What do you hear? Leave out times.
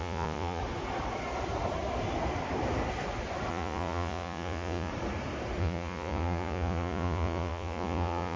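Jet airliner's engines heard as a steady, even roar.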